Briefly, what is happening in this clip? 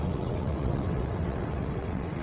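High surf breaking on the beach: a steady, deep rush of heavy waves.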